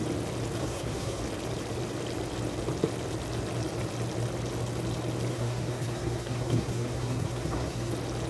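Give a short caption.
Mutton cooking in oil and its own juices in a pot, a steady sizzling hiss over a low steady hum, with a few faint ticks.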